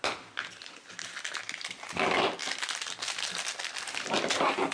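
Two sharp clicks of a plastic toy capsule snapping open, then a foil blind-bag wrapper crinkling and crackling as it is handled and torn open, in bursts.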